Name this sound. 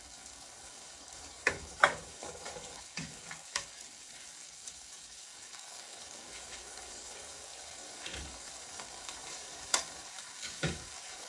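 sizzling pan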